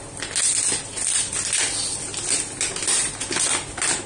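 Paper flour bag rustling and crinkling as it is handled, in a string of short, irregular bursts.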